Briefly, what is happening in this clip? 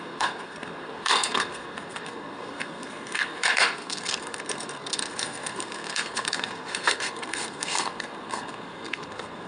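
Irregular clicks, taps and crinkles of a 2.5-inch SanDisk Extreme solid state drive being unpacked from its plastic packaging and handled.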